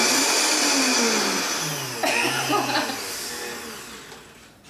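Vitamix blender motor running on a jar of frozen strawberries: its pitch rises, falls back, and holds steady briefly with a few knocks from the frozen fruit. About three seconds in it is switched off and winds down. The frozen chunk is not breaking down.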